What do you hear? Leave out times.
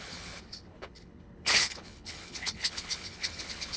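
Aerosol can of DuraBlue two-part gun coating spraying in short hissing bursts, many in a row, as a heavy wet final coat goes on.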